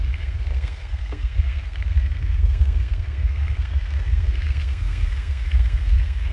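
Wind buffeting the recorder's microphone while cycling: a steady, gusting low rumble, with a faint hiss and small crackles above it.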